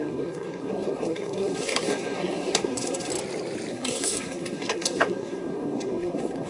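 Boat motor running steadily, with a few sharp knocks and several short bursts of hiss about halfway through.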